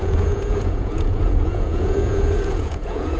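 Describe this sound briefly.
Traxxas RC car driving over wet, rough asphalt, picked up on the car itself: a loud, steady crunching and rattling from the tyres and chassis, with a low hum underneath.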